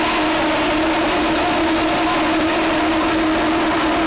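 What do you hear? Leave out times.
Bag-type workshop dust collector running: a loud, steady drone of motor and fan with a constant hum and a rush of air.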